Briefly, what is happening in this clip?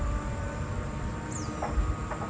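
Outdoor insect chorus with a steady high-pitched buzz, with many short, quick falling chirps from birds scattered throughout.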